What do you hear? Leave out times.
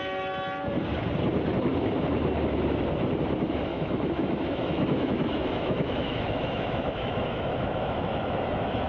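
Diesel locomotive of a passenger train approaching, its engine and wheels on the rails growing steadily louder until it is close and loud.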